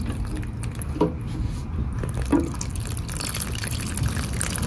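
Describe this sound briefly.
Water dripping in scattered single drops.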